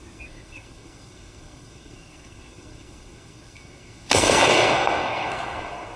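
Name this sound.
rifle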